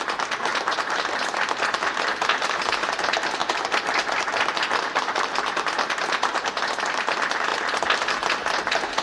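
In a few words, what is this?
applause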